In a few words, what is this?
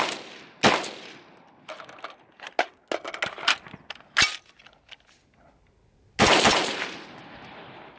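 rifle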